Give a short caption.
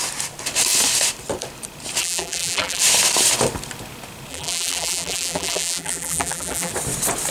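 Paper rustling and rubbing as it is fed by hand crank through a K'nex rotary press, between its felt-covered pressure drum and wine-bottle plate, with scattered sharp clicks.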